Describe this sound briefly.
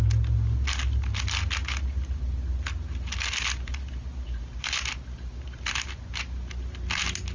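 Plastic clicking and clacking of a YJ MGC 4x4 speedcube being turned quickly by hand, in irregular runs of turns.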